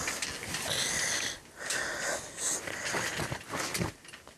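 A towel rubbing and wiping across a wet trampoline mat, an uneven rasping swish broken by small knocks, with a louder thump about four seconds in.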